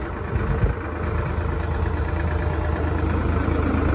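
Ford 3600 tractor's three-cylinder diesel engine running steadily while the tractor drives along at cruising speed, heard from the driver's seat.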